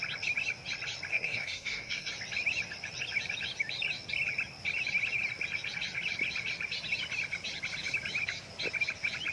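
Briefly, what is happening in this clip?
Bird calls of the perenjak (prinia) kind played through a Bluetooth speaker as a trapping lure.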